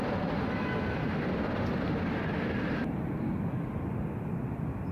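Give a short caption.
Steady low rumble of outdoor city background noise.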